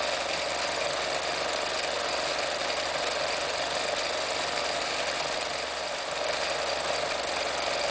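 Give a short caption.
Necchi Lydia 544 electric sewing machine running at a steady speed, stitching a zigzag-type decorative stitch through fabric.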